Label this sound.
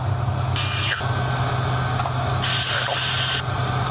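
aircraft engine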